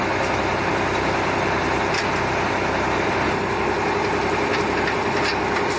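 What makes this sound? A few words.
crane engine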